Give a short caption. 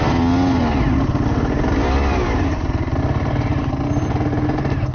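Two-stroke single of a 2003 Aprilia RS 125 with a full Giannelli exhaust, running under load up a steep climb and failing to pull it, with wind rush on a helmet-mounted microphone.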